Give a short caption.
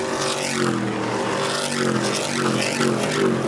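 Several Stadium Super Trucks' V8 race engines running at speed, their pitch repeatedly climbing and dropping as they rev through the gears and ease off for corners.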